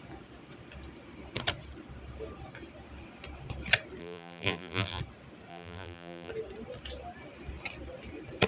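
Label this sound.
playing cards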